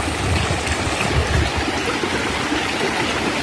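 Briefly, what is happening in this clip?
Shallow forest brook running over stones, a steady rushing trickle.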